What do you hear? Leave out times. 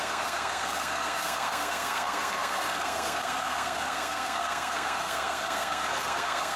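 ARN460 combine harvester's engine idling steadily.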